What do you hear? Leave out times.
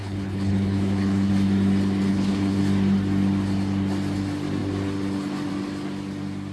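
Steady mechanical hum of a toy's motor running.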